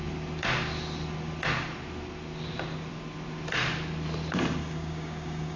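Fingertip taps and clicks on a smartphone touchscreen: five sharp clicks roughly a second apart, one of them fainter, over a steady low hum.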